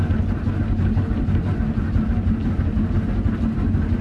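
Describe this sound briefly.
Narrow-gauge railroad car moving along the track, a steady low rumble with continuous rattling, heard from inside the car at its open doorway.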